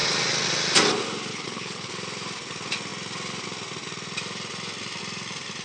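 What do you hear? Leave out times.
Walk-behind tractor engine running steadily.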